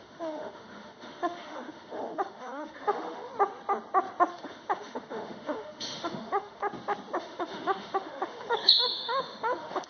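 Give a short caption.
A litter of young puppies nursing, making a steady stream of little squeaks, grunts and whimpers. Three brief, sharper high squeals stand out.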